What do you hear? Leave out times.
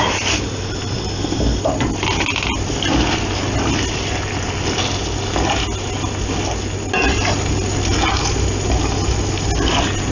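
Boiled potato gnocchi being stirred into sauce in a metal frying pan over heat, with a faint steady sizzle and a few sharp scrapes and knocks against the pan.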